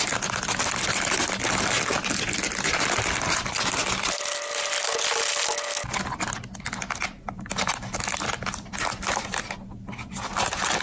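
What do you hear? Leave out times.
Clear plastic packaging bags crinkling and rustling as bagged accessories, including a coiled charging cable, are handled and lifted out of a box tray.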